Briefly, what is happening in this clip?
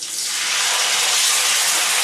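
Marinated pork belly cubes hitting hot oil in a frying pan and sizzling.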